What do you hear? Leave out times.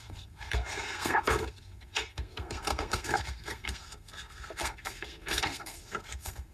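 Paper and card pages of a handmade junk journal being turned and handled: irregular rustles and flaps.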